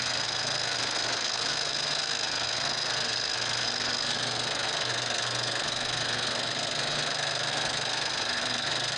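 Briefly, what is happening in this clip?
A steady mechanical running noise like an engine idling.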